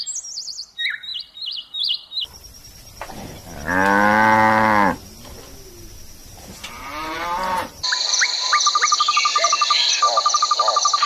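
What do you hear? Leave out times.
A string of separate animal calls, one clip after another.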